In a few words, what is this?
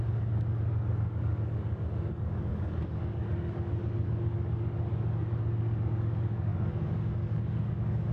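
train horn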